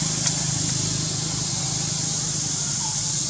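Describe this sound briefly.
An engine running nearby, a low hum with a fast pulse that slowly fades away.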